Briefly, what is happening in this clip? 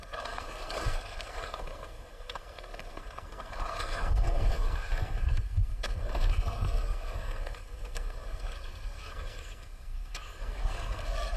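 Skateboard wheels rolling over the concrete of a skate bowl, the rolling sound swelling and fading again and again as the rider carves up and down the walls, with a few sharp clacks of the board.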